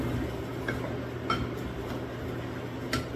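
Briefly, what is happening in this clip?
Wooden spatula stirring a bean and tomato mixture in a stainless steel saucepan, knocking against the pan in irregular sharp taps, over a steady low hum.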